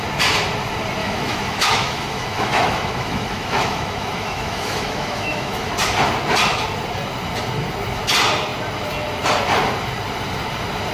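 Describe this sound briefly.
Steady factory-floor machinery noise on a TV panel assembly line.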